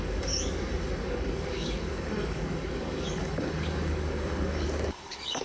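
Honeybees of an opened hive buzzing in a steady, dense hum, with a few faint bird chirps over it; the hum cuts off suddenly about four and a half seconds in.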